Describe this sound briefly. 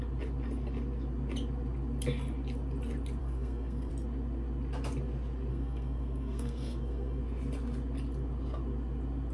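Close-up eating sounds: crunching bites of raw cucumber and wet chewing, with scattered small clicks of a spoon against a plate. A steady low hum runs underneath.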